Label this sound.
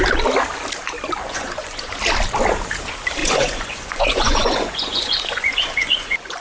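kayak paddle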